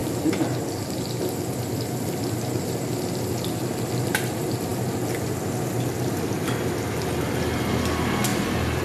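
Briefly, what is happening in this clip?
Hot oil sizzling in a frying pan over a gas flame, with a few sharp pops spread through.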